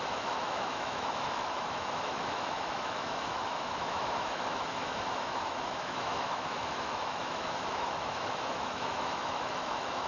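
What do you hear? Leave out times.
Steady rushing noise with a faint constant hum, from a SkyHunter FPV plane's electric motor, propeller and airflow heard on board while it cruises at a steady throttle.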